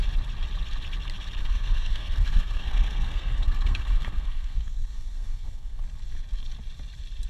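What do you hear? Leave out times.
Wind buffeting a handlebar-mounted action camera's microphone on a fast mountain-bike descent, with the tyres crunching over a loose gravel track and the bike rattling.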